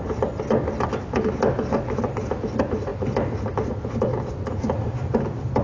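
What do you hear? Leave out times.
A Phillips screwdriver backing a screw out of the bottom of a motor switch box: a run of small irregular clicks and scraping.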